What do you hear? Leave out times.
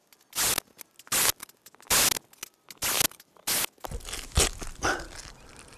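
Cordless drill/driver run in a series of short trigger bursts at a roof mount on shingles.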